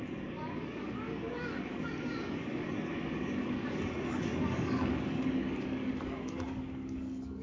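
A steady low rumble with a constant droning hum, swelling a little past the middle, with faint children's voices over it.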